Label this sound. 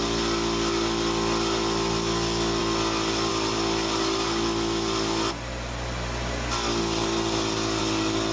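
bench grinder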